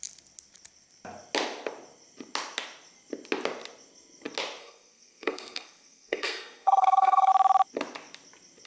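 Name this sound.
telephone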